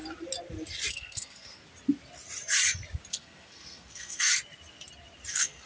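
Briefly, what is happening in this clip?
Skin being stripped off green padmaman vegetable stalks against a boti blade.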